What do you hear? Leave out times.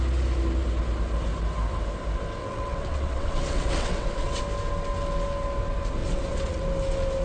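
Alexander Dennis Enviro400 hybrid bus heard from inside the lower deck while driving.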